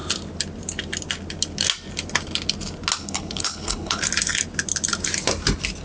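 Plastic shell of a ROCCAT Kain 202 gaming mouse being pressed back together by hand during reassembly: an irregular run of small, sharp plastic clicks and creaks.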